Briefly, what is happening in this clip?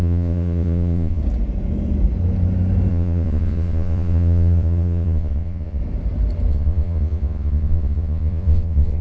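1967 Mercury Cougar's V8, fed by Holley Sniper EFI throttle-body fuel injection, running as heard from inside the cabin. It gives a steady low rumble whose engine speed rises and falls between about 600 and 1,400 rpm.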